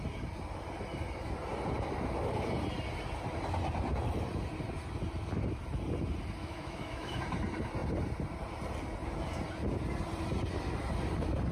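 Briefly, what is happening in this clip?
Container wagons of a fast intermodal freight train passing close by: a loud rumble of wheels on rail, with repeated clattering knocks.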